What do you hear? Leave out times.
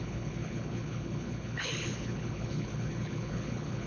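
House cats play-fighting on a carpeted cat tree: scattered short scuffs, taps and soft thumps of paws and bodies against the carpet and posts, over a steady low room hum.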